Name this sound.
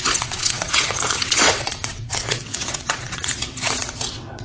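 foil wrapper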